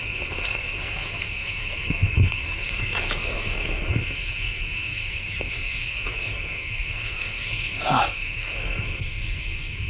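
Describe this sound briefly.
Crickets and other night insects trilling steadily in two unbroken high pitches, with a few faint knocks and rustles in the grass.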